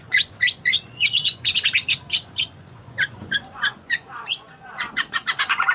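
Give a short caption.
Kepodang (black-naped oriole) calling.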